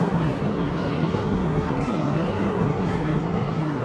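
A steady low mechanical hum with several held tones, unchanging in level throughout.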